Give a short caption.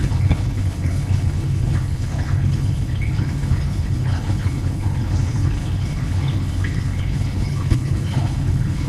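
Steady low rumbling drone with scattered short high plinks of dripping water.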